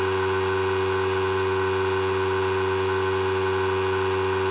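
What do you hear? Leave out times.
Mastercraft oil-less air compressor switched on.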